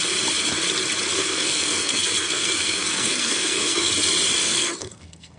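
Bathroom sink tap running in a steady stream into the basin, shut off abruptly about five seconds in.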